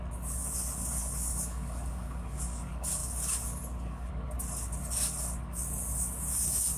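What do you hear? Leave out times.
Boat's diesel engine running steadily, a low drone, with bursts of high hissing a few times.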